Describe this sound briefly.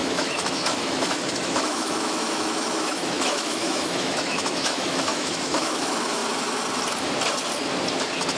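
International Baler TR12-T100 two-ram hydraulic baler running with a loud, steady drone and hum.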